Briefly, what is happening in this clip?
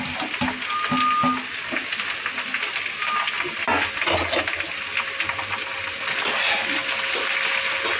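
Chopped vegetables sizzling in hot oil in a kadai as they are sautéed together, with a spatula stirring and scraping them, its steady hiss broken by frequent short clicks against the pan.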